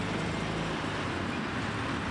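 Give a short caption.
Steady road traffic: engines and tyres of passing cars, vans and trucks.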